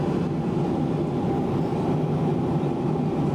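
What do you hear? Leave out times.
Steady, continuous vehicle rumble.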